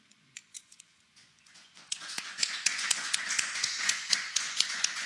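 Applause beginning about one and a half seconds in: hands clapping, with sharp claps about four times a second over a steady patter.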